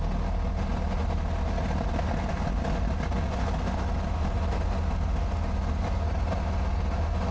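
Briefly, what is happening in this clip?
TL Ultralight Stream microlight's engine and propeller at takeoff power, heard from inside the cockpit.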